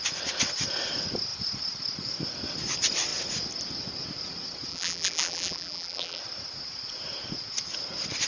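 A cricket trilling steadily at a single high pitch, with a few faint clicks and rustles scattered through it.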